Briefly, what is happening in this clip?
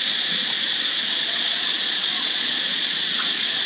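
Steady, high-pitched drone of an insect chorus, running without a break at an even level.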